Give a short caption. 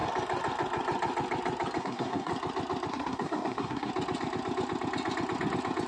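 Kamco power tiller's single-cylinder diesel engine running with a fast, even chugging, growing gradually fainter as the tiller is walked away.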